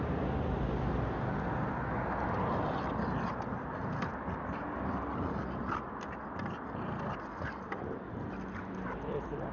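A dog worrying a dry wooden stick on paving, with scattered clicks and scrapes in the second half, over a steady outdoor rumble.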